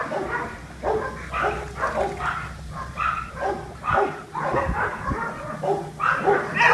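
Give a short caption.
Boxer dogs barking over and over, many short barks in quick succession with little pause, plus two brief high squeaks.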